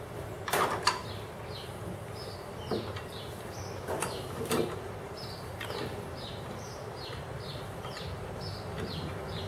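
Metal clicks and knocks from an aftermarket disc brake caliper being fitted over the rotor by hand and its pin worked into place. There are two sharp clicks close together about half a second in and a few lighter ones later.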